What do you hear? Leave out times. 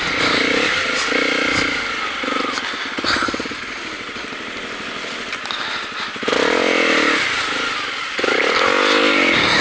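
Motorcycle engine running as it is ridden over a wet, rutted dirt trail, its pitch rising and falling with the throttle.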